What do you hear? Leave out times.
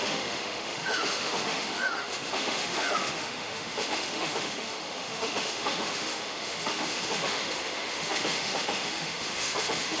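Container freight train hauled by an EF66 electric locomotive rolling past.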